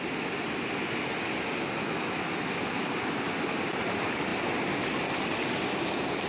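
The Damodar River in heavy flood: fast, turbulent floodwater rushing in a steady, even noise that slowly grows a little louder.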